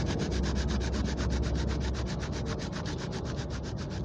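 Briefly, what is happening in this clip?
Dry gritty cement crumbling and grinding between bare hands in a steel tub: a loud, fast, even rasping crunch.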